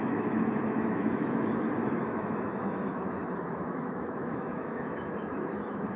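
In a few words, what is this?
vehicle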